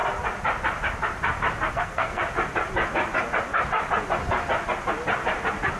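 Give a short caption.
Pacific-class steam locomotive 3801 working toward the camera.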